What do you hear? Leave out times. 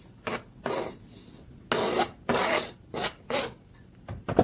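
Irregular knocks and short scrapes on a stainless steel soup pot as chopped kohlrabi leaves are pushed off a plastic cutting board into it and stirred in with a wooden spoon, over a faint steady hiss.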